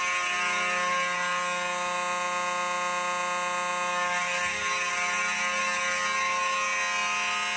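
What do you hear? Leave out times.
Several Simplex fire alarm horns sounding together in a loud, continuous blare, with no pauses or temporal pattern.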